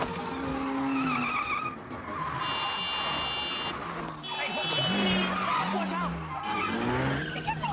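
A car engine revving up and down while its tyres squeal in two long skids a few seconds in, with frantic shouting over it.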